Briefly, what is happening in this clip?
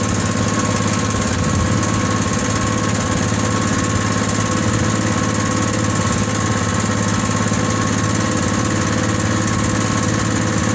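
A small engine aboard an outrigger fishing boat running steadily at an even speed.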